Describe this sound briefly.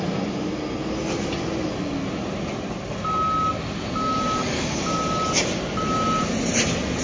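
Shantui SD16L crawler bulldozer's diesel engine working under load as it climbs a steep dirt slope, its pitch dropping and rising several times, on a ground test after a transmission replacement.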